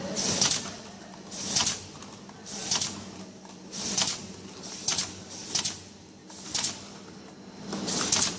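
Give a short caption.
Automatic top labeling machine running, with a steady motor hum from the conveyor.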